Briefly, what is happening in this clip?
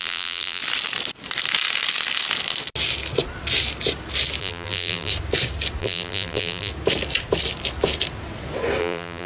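Hands working slime with crackling, crunching and squishing.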